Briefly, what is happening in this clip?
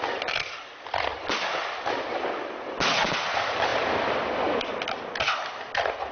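Aerial fireworks shells bursting in a professional display: repeated sharp bangs over a dense crackle.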